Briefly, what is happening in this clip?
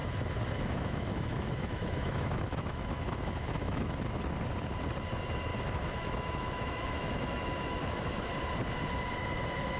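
UH-60 Black Hawk helicopter running: a steady, continuous rush of rotor and turbine noise with a steady high whine running through it.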